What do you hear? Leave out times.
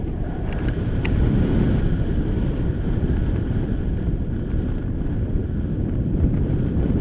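Wind buffeting the microphone of a camera on a paraglider in flight: a loud, continuous low rumble that swells and eases.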